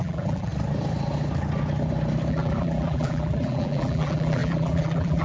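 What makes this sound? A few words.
car engine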